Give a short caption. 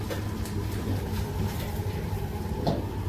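Sliced vegetables sizzling in oil in a wok while a steel wok ladle stirs them, with a few sharp clanks of the ladle against the wok. A steady low hum runs underneath.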